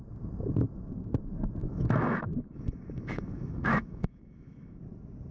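Wind rumbling on the microphone of a camera mounted on a hydrofoil kiteboard while riding at speed, with a few short louder bursts of noise, the biggest about two seconds in and another about a second and a half later.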